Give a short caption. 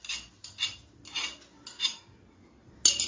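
A metal spoon scraping and tapping against a china plate as grated apple is scraped off it, in a run of short scrapes.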